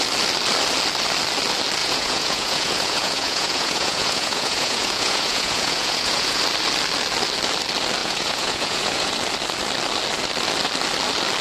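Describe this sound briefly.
Steady rain falling on wet ground and standing water.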